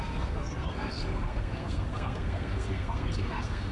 Ascolto il tuo cuore, città. I listen to your heart, city. Chapter X - Valentino Park at sunset soundwalk and soundscape 14 months later in the time of COVID19: soundwalk & soundscape
"Valentino Park at sunset soundwalk and soundscape 14 months later in the time of COVID19": soundwalk & soundscape
Chapter CLXXI of Ascolto il tuo cuore, città. I listen to your heart, city
Friday, May 7th, 2021. San Salvario district Turin, to Valentino park and back, one year and fifty-eight days after emergency disposition due to the epidemic of COVID19.
Start at 8:16 p.m. end at 9:08 p.m. duration of recording 51’38”
Walking to a bench on the riverside where I stayed for about 10’, from 6:35 to 6:45 waiting for sunset at 8:41.
The entire path is associated with a synchronized GPS track recorded in the (kmz, kml, gpx) files downloadable here: